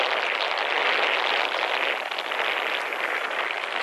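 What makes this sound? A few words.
wind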